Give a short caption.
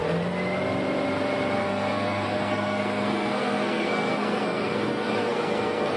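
Tow boat's engine throttling up from idle.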